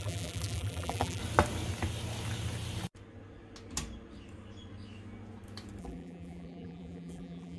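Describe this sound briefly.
Steady low electric hum of a running oven, with a few sharp clinks and knocks of a metal baking tray being handled.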